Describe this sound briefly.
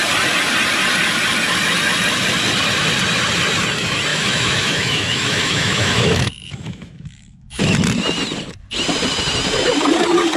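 Ice auger boring a hole through lake ice, a dense grinding and crunching of the blades cutting ice.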